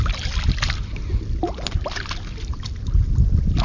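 Uneven low rumble with scattered light knocks and clicks, and a short squeak about one and a half seconds in.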